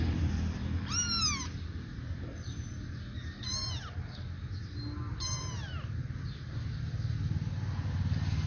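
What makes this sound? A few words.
kitten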